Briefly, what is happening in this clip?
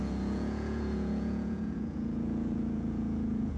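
2017 Can-Am Outlander XMR 1000 ATV's V-twin engine, through an aftermarket Big Gun exhaust, under changing throttle as it rides a muddy trail. The revs rise and fall several times.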